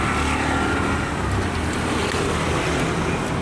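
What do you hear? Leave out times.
Road traffic.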